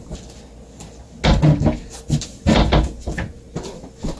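A dresser drawer being opened and shut: two loud wooden knocks about a second and a half apart, with smaller clunks and rustling between.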